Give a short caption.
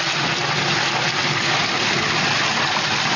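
Water pouring from a plastic bucket into a large aluminium cooking pot of mutton curry, a steady gushing splash into the liquid.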